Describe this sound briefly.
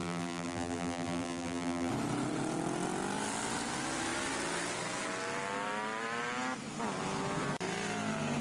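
Several classic racing motorcycles over 350 cc passing one after another, their engines revving, with the pitch repeatedly climbing and dropping through the gears. Often two or more bikes are heard at once.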